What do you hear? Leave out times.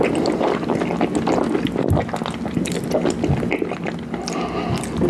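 Close-miked wet mouth sounds of eating creamy fettuccine: chewing, slurping noodles and smacking lips, a dense run of small wet clicks over a low steady hum.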